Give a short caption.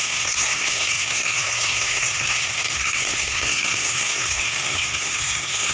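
Paneer cubes shallow-frying in hot oil in a kadai: a steady sizzle with fine crackling.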